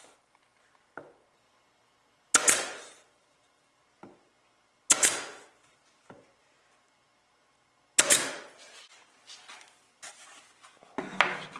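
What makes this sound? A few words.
wood impact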